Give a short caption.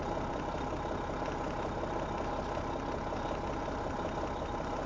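Detroit Diesel Series 60 diesel engine of an MCI D4500 coach running steadily, its pitch and level unchanging, with a steady whine over the engine noise.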